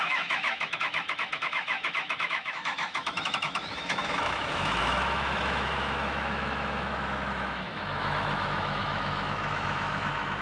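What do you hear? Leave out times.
Hydraulic excavator's diesel engine being started.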